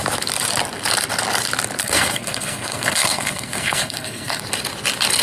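Gift wrapping paper being torn and crumpled off a boxed DVD, crinkling in irregular bursts with a sharp crackle about one and a half seconds in.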